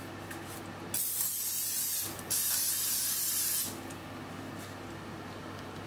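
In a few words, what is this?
cooking spray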